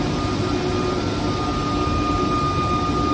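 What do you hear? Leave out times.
Steady drone of a running pipe extrusion line's machinery, with several constant hum tones over an even mechanical noise.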